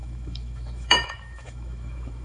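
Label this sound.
clink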